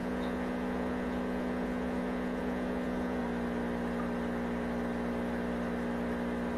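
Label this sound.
aquarium pump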